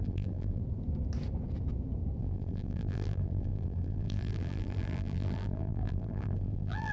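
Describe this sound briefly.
Kitten crunching dry cat kibble, a scatter of small clicks over a steady low rumble.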